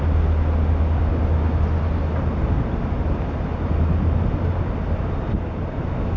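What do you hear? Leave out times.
Demolition excavator's diesel engine running steadily, a low hum under an even noise.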